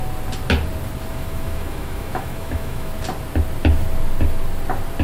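A stylus tapping and clicking on a tablet screen during handwriting: irregular light taps, with a few more together around the middle. A faint steady tone runs underneath.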